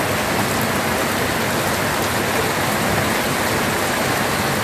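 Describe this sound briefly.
Rain falling steadily on wet pavement, an even, unbroken hiss.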